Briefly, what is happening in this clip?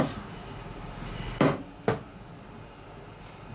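Wooden rolling pin knocking on a marble pastry board while rolling out stiff samosa dough. About six sharp, irregular knocks.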